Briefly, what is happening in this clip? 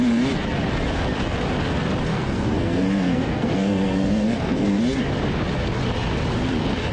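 Husqvarna enduro motorcycle engine revving hard, its pitch climbing and dropping again and again as the rider works the throttle and shifts gears on a trail, over a steady rush of wind and riding noise.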